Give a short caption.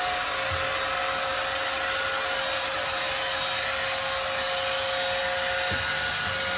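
Cordless stick vacuum cleaner running steadily: a constant motor whine over rushing air.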